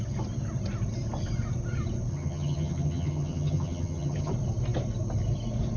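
Birds chirping now and then from the riverbank forest over a steady high insect drone, with a low steady rumble underneath.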